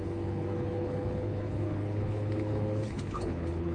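Car engine heard from inside the cabin, pulling under throttle with a slowly rising note for about three seconds, then dropping in pitch, over steady road noise.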